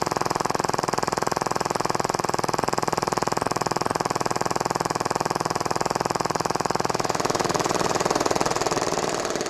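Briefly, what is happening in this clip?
Action Army AAP-01 gas blowback airsoft pistol firing on full auto, fed from a high-capacity magazine and running on HPA through a regulator and hose.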